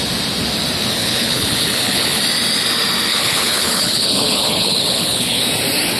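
WLtoys V959 micro quadcopter's motors and propellers whirring in flight, a steady high hiss that swells a little in the middle.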